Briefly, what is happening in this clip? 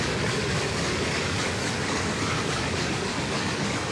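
Loaded coal hopper cars rolling past, their steel wheels clattering steadily over the rail diamond crossing in a continuous clickety-clack.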